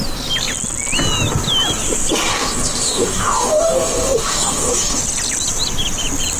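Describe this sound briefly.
Savanna grassland insects buzzing steadily at a high pitch, with many small bird chirps and twitters over them and a few longer calls.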